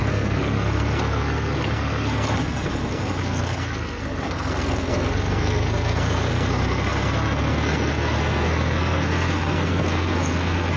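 Farm tractor's diesel engine running steadily while the tractor drives along, a strong low drone with a slight dip about four seconds in.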